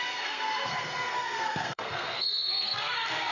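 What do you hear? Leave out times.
Volleyball game noise: players and spectators calling out and shouting throughout, with sharp slaps of the volleyball being served and hit during the rally.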